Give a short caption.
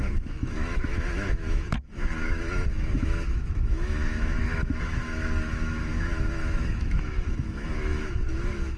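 Enduro dirt bike engine being ridden hard, its revs rising and falling again and again as the rider works the throttle and gears.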